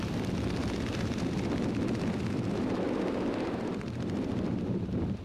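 Wind rushing over the camera's microphone as a skydiver under an open parachute canopy flies the final approach to landing; the rush swells through the middle and eases near the end.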